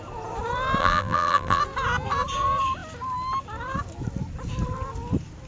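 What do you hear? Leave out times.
A flock of brown laying hens clucking and calling together, many overlapping voices.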